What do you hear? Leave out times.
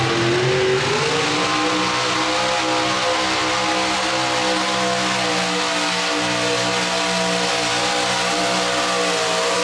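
A pro stock pulling mini truck's engine running at high revs through its open upright hood stacks as it pulls the weight sled.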